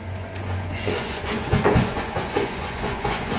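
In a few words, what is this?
paintbrush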